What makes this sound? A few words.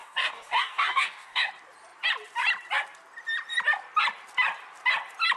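dog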